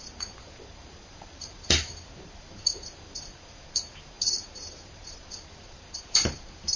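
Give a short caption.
Small bell on a cat's feather toy jingling in short, irregular spurts as the toy is batted about, with a few sharp knocks on the wooden floor.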